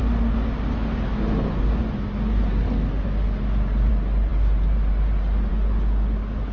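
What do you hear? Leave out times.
Road traffic on a city street: vehicles running and passing close by.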